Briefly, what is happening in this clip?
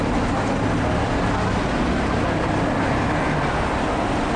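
Steady city street traffic noise, with the low hum of idling vehicle engines.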